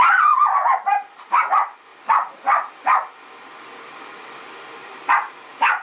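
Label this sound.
dog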